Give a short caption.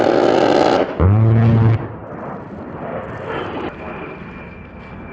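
A-10 Warthog firing its GAU-8 Avenger 30 mm Gatling gun.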